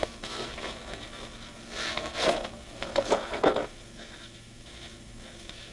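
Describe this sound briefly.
Hands opening a small knife box and taking the knife out of its packaging.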